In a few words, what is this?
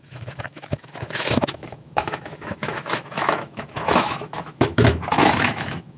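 cardboard packaging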